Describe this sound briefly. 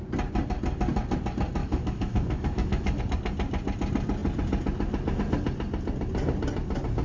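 Excavator-mounted hydraulic breaker hammering concrete in rapid, steady blows, over the low running of heavy diesel excavator engines.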